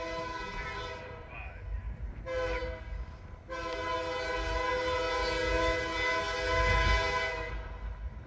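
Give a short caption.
A Canadian National freight diesel locomotive's multi-chime air horn blows repeated long blasts at a grade crossing, with the low rumble of the train in between.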